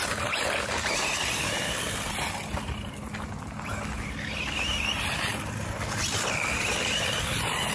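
Wiaorchi 1/16-scale brushless RC truck driving on a dirt trail: the electric motor's high whine rises and falls several times with the throttle, over a steady low rumble.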